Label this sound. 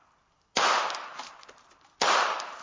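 pistol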